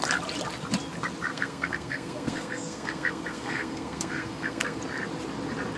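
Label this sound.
duck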